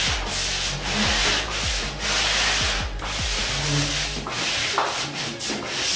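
Abrasive being rubbed by hand over a dried plaster skim coat in an inside wall corner with an angled corner sanding block: repeated rasping back-and-forth strokes, about one to two a second.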